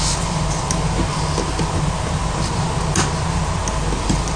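A single sharp small click about three seconds in, over faint room tone: a flex-cable connector on a smartphone motherboard popping off its socket under a pry tool.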